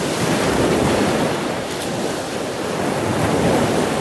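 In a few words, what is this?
ocean waves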